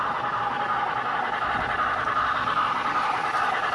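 Several O-gauge model trains running on three-rail metal track: a steady rolling whir of metal wheels and motors from a locomotive and freight cars passing close by.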